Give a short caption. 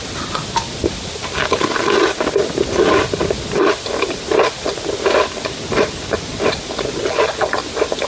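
Close-miked biting and chewing of a Pukupuku Tai, a fish-shaped wafer filled with airy chocolate.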